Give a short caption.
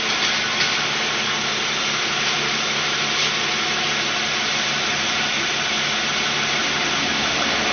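2010 Toyota Camry's 3.5-litre V6 idling with the hood closed and the climate control on: a steady, even hiss over a faint low hum.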